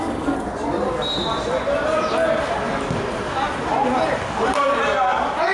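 Voices calling out on an outdoor football pitch, with a short, steady, high referee's whistle blast about a second in signalling the free kick, and a sharp knock near the end.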